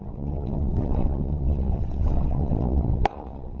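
Wind and choppy lake water lapping against a camera held just above the surface, with a single sharp crack about three seconds in: a distant shotgun shot at an incoming duck.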